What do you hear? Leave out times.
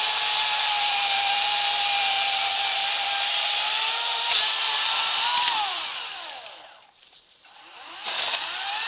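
EGO 56V battery chainsaw, brushless electric motor driving an 18-inch bar and chain, whining up and down in short bursts.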